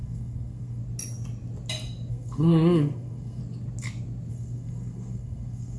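Someone eating: a few sharp clicks of a metal fork on a ceramic plate and mouth sounds of chewing, with a short wavering hummed "mmm" about two and a half seconds in. A steady low hum runs underneath.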